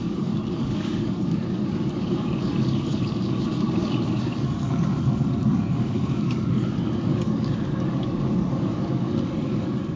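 A steady low rumble that keeps an even level throughout, with no distinct strikes or rhythm.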